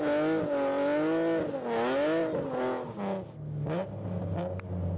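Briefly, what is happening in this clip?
BMW E46 M3's inline-six, uncorked by headers, no catalytic converters and a Gruppe M exhaust, revving up and down over and over while drifting, with tyre squeal from the spinning rear wheels.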